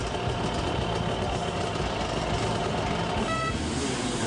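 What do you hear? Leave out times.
A pack of enduro dirt bikes revving together at a mass race start.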